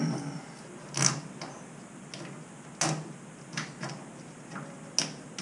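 Small hand tool clicking and tapping against a metal fitting on the wall at a urinal connection, about six irregular sharp clicks with the loudest just over a second in.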